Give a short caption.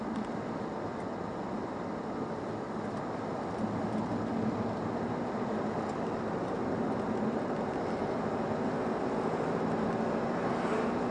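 Road noise inside a moving car.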